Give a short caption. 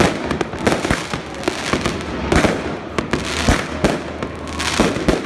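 Fireworks and firecrackers going off all around.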